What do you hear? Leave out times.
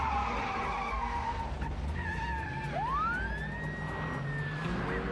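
Police car sirens: a couple of long rising wails.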